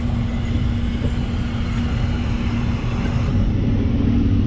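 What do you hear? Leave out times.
Scania city bus's diesel engine idling while the bus stands still, a steady low hum and rumble heard from outside the bus body.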